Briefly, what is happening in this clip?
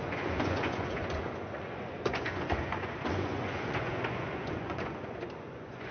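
Foosball table in play: irregular sharp knocks of the ball being struck by the plastic players and hitting the table, with the rods sliding and clacking in their bearings, over steady background noise.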